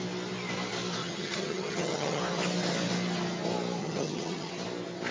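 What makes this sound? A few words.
engine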